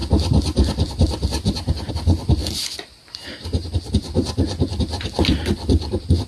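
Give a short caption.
A large coin scratching the coating off a scratch-off lottery ticket: rapid, short rasping strokes in two runs.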